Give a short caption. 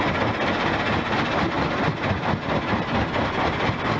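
Conveyor belt carrying 19 mm crushed stone: a steady, loud mechanical rumble and rattle of belt, rollers and stone.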